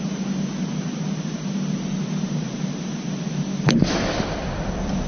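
A single .22 LR rifle shot with Eley CMP target ammunition, heard from beside the target: one sharp crack about four seconds in, with a weaker second crack just after it. A steady outdoor hiss lies under it, and the sound cuts off abruptly shortly before the end.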